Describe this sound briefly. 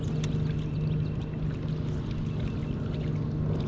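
Bass boat's electric trolling motor humming steadily as it moves the boat along the bank, with water lapping at the hull.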